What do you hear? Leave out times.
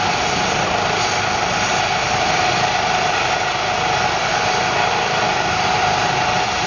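Eurocopter EC135 trauma helicopter with a fenestron tail rotor running steadily on the ground: an even turbine and rotor rush with a steady high whine, the engines turning before lift-off.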